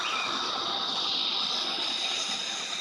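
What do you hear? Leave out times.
Propane torch burning inside a small plaster-and-sand soup-can furnace.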